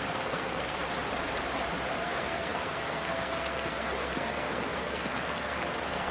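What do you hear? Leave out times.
Shallow mountain stream flowing over rocks, a steady rush of water.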